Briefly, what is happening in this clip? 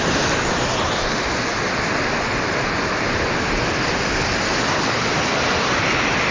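Lake surf washing onto the beach, a steady rushing noise, with wind buffeting the phone's microphone.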